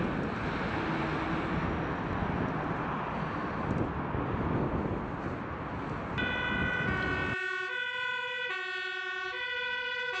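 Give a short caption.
Heavy fire appliance passing at speed, a broad rush of engine and road noise.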